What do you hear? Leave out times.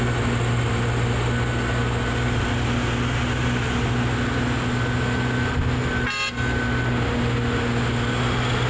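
Heavy diesel engines of a Hitachi EX-series hydraulic mining excavator and a Cat 777D haul truck run steadily with a deep drone while the excavator loads the truck.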